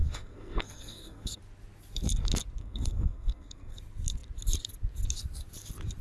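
Scattered small clicks and rustles close to the microphone, with short low rumbles between them; the sharpest click comes a little under two and a half seconds in.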